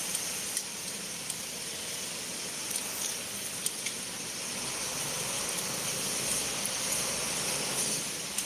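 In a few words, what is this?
motorcycle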